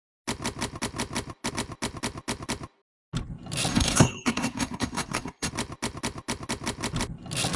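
Manual typewriter keys clacking in quick runs of about six strokes a second, broken by short pauses. About halfway through, a carriage-return sweep ends in a single ring of the bell, then the typing resumes, and another carriage-return sweep starts near the end.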